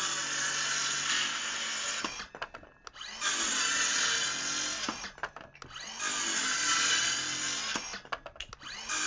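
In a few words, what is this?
circular saw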